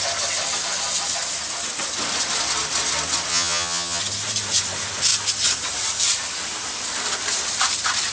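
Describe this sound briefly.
Water spray from a hose wand hissing as it washes down the bare, rusty sheet-steel floor of a 1973 Ford F-250 crew cab cab, with irregular spatters as the jet hits the metal.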